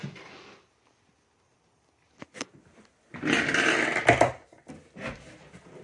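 A fold-up laminate table desk being handled: a couple of sharp light clicks, then a louder rough rubbing scrape about a second long as its hinged leg is swung up.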